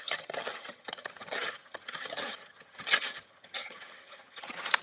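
Snowshoes crunching through snow in a steady walking rhythm, with one sharp click near the end.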